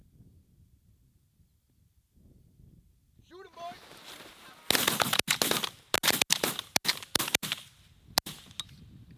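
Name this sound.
geese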